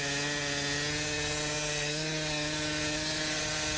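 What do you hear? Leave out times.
Dirt bike engine running at steady, fairly high revs under way, its pitch stepping up slightly a couple of times.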